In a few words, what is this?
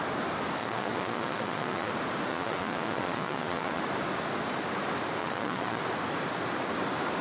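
stream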